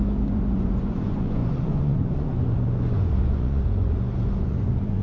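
Outboard motor pushing a Highfield Sport 390 rigid inflatable boat under way, a steady engine note that shifts lower about one and a half seconds in. Wind on the microphone and water rushing along the hull.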